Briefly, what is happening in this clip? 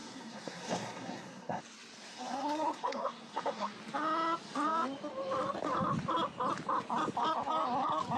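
Chickens clucking and cackling.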